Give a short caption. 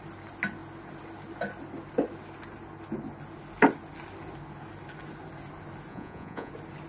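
Sliced onions frying in oil and butter in a stainless steel pan with a faint sizzle, stirred with a spatula that scrapes and knocks against the pan at irregular moments.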